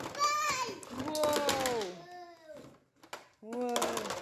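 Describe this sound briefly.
A toddler's wordless, excited vocal sounds with falling pitch, over the clatter and rustle of hard plastic toy water-track pieces being pulled out of a cardboard box.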